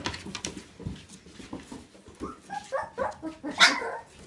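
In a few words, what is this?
puppy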